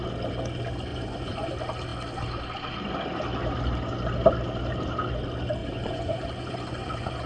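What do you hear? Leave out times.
Aquarium water bubbling and trickling from an air stone over a steady low pump hum, broken by several sharp knocks.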